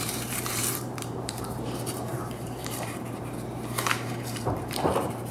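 Paper cheese-powder packet torn open and crinkled, a dense crinkling in the first second, then scattered crackles with a couple of sharper ones as it is emptied into the plastic macaroni cup.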